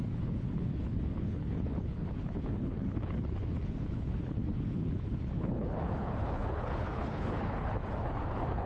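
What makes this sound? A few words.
wind noise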